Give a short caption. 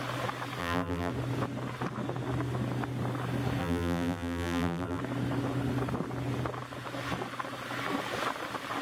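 Kvaerner Fjellstrand 35 m Foilcat hydrofoil catamaran running at about 34 knots on its gas turbines.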